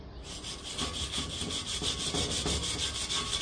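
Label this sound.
welding arc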